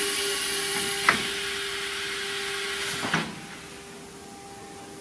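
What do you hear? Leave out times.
Auto-loading CNC router machinery running: a steady hiss of air over a constant hum.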